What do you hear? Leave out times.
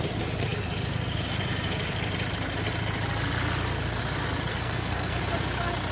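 Motorcycle engine running steadily at low revs, heard from on board while riding, with a noisy rumble over it.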